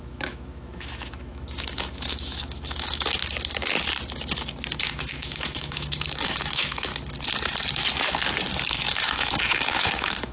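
A foil trading-card pack being torn open and its wrapper crinkled by hand, a dense crackling that starts about one and a half seconds in and stops near the end.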